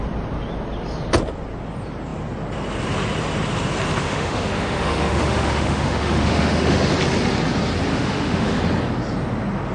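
A car door shuts with a single knock about a second in. Then a sedan's engine and tyres grow louder as it pulls away and drives off, easing slightly near the end.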